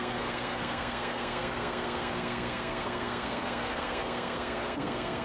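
Marine aquarium system running: pumps and filters humming steadily with water flowing through the tanks. A short falling sound cuts in briefly about four and a half seconds in.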